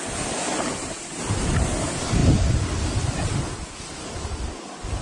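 Wind buffeting the action camera's microphone, with the hiss of skis sliding over snow on a downhill run. It is loudest about halfway through and falls off over the last second or two.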